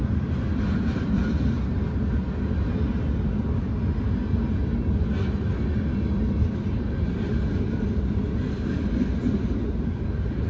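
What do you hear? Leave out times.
CSX freight train's cars rolling past in a steady low rumble, with faint high squeals coming and going.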